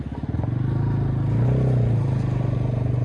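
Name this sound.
motorcycle engine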